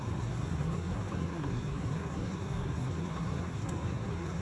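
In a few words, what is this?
machine hum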